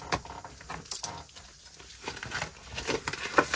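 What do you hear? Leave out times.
Coins and paper being handled: a string of irregular small clinks and rustles.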